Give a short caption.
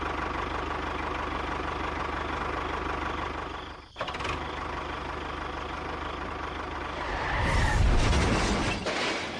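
A small engine running steadily.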